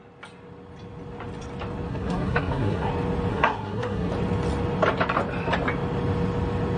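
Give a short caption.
Tractor engine running steadily, with scattered metallic clinks and knocks of a steel hitch pin and safety chain as an anhydrous tank's tongue is pinned to the toolbar hitch.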